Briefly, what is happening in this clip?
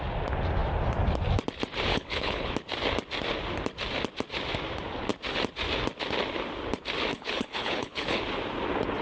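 Fireworks display: fountains hissing and crackling, with a rapid, irregular string of sharp bangs from aerial bursts.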